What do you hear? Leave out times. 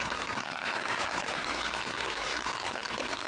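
Steady rain falling on wet pavement and standing floodwater, a dense patter of small drop ticks.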